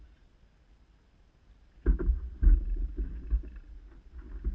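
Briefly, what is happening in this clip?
Handling noise of a fishing pole being shipped out from a seatbox.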